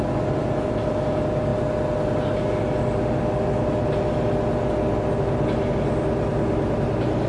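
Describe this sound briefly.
Bustech ADi bus's Cummins ISL inline-six diesel engine and ZF EcoLife automatic gearbox running steadily, heard from inside the passenger cabin: an even drone with a steady whine over it.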